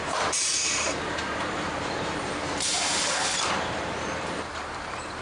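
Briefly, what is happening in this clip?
Four short bursts of hissing.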